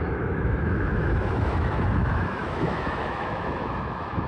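Jet engine noise from a Cirrus Vision Jet's single Williams FJ33 turbofan as the jet climbs away after takeoff, mixed with wind buffeting the microphone. The low rumble eases a little about two and a half seconds in.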